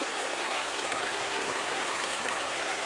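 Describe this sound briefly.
Shallow rocky creek running steadily: a constant rush of water over stones.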